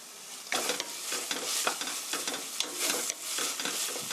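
Sauce of onion and gochujang sizzling in a stainless steel frying pan, with a wooden spatula stirring and scraping through it in quick irregular strokes that start about a second in.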